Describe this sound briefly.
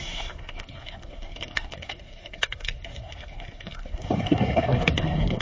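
Scuba regulator breathing heard underwater.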